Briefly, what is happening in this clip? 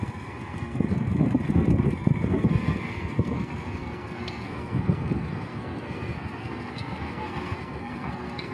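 Heavy tractor-trailer's diesel engine running at low speed as the rig reverses.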